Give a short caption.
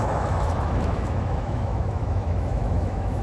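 Road traffic.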